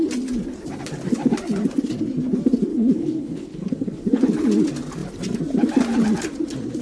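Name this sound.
pigeon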